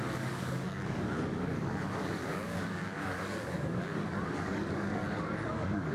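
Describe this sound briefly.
Motocross bikes running hard on the track, their engines rising and falling in pitch as the riders work the throttle through the jumps.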